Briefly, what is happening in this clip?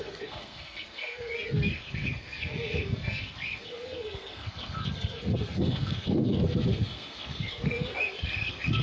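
Chicken chicks peeping.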